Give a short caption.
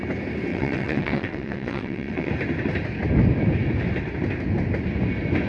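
Loaded covered hopper cars of a freight grain train rolling past at steady speed: continuous rumble of steel wheels on rail with frequent knocks as the wheels cross rail joints.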